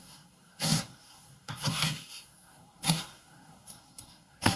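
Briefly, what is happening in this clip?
Metal spoon scraping through dry breadcrumbs against a plastic bowl while a chicken wing is coated.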